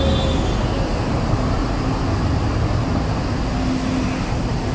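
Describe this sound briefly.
Steady city street ambience: a constant low rumble of road traffic.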